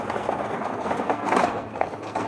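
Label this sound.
engine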